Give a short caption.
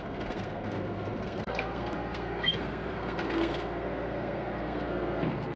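John Deere 120 excavator's diesel engine running steadily as the machine is tracked onto a lowboy trailer.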